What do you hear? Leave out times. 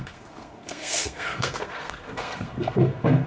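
Irregular knocks, bumps and clatter of things being handled close to the microphone in a small room.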